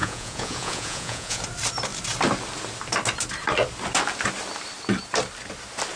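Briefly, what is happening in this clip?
Flat stone slabs clacking against one another as they are set down on a pile.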